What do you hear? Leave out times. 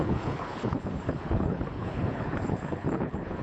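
Distant jet engine noise from a Boeing 737-700's CFM56-7B turbofans as the airliner rolls out along the runway after touchdown, with gusty wind buffeting the microphone.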